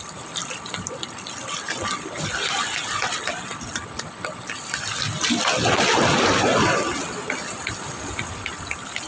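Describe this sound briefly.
Small sea waves lapping and washing against the rocks of a breakwater.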